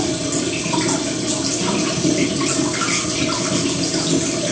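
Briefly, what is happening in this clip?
Steady trickling of running water from off-picture, with many small splashes and a steady low hum underneath.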